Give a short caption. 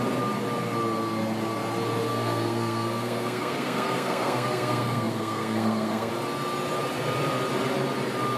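1981 Kirby Heritage 1 upright vacuum cleaner running steadily on carpet, a constant high whine over a lower hum that shifts slightly as it is pushed back and forth.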